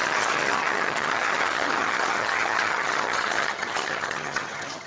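A small audience applauding, a dense patter of individual hand claps that fades out near the end.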